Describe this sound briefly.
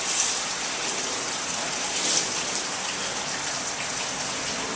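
Steady hiss of room noise with a few brief soft swishes of cotton practice uniforms rustling as two people move through a throw.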